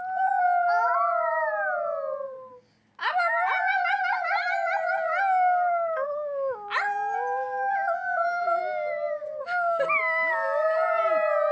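A dog howling in about four long, drawn-out howls, each about three seconds long and sliding slowly down in pitch, with short breaks between them.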